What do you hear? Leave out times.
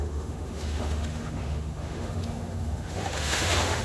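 Small waves washing up over a concrete seawall.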